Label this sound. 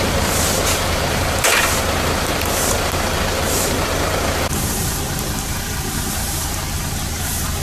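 truck engine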